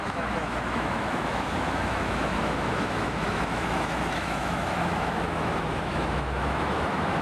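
Road traffic passing close by: a steady, loud noise of tyres and engines, with a deeper engine hum growing stronger in the last few seconds.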